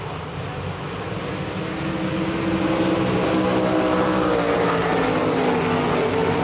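A pack of winged V8 sprint cars racing on a dirt oval, their engines growing louder as they come near and pass close by, loudest about two-thirds of the way in. The engine pitch drops slightly as they go by.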